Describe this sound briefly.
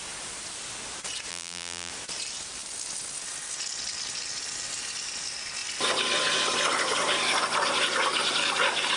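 CNC plasma cutter torch cutting 16-gauge mild steel at 27 amps.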